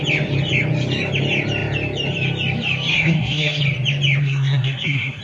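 Small birds chirping rapidly, many short falling chirps a second, over a low steady hum.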